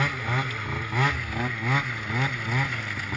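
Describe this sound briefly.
Arctic Cat ZR 900 snowmobile's two-stroke triple engine running under way.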